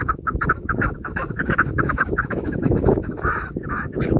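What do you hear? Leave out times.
Chukar partridges calling: long runs of rapid, repeated clucking notes in two spells, over a steady low rumble.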